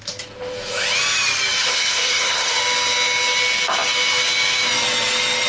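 Flexible-shaft rotary polishing tool switched on with a click and spinning up to a steady high whine, its small pad working water and coarse polishing powder over a glass paperweight during the first polishing stage. There is a short knock about four seconds in.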